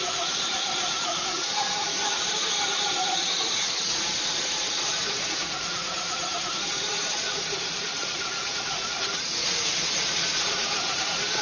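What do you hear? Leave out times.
Handheld electric sander with a round sanding pad running against pallet wood: a steady high motor whine whose pitch wavers slightly as it is pressed onto the boards.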